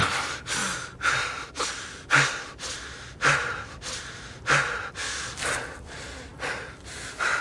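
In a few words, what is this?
man breathing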